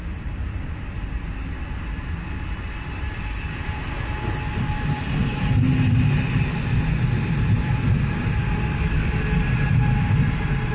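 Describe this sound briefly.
Koleje Śląskie electric multiple unit passing along the platform, growing louder as it comes near. It makes a steady whine from its traction motors over the rumble of its wheels.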